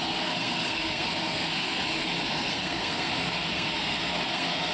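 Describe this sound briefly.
Horizontal band sawmill running steadily, its belt-driven blade sawing lengthwise through a log.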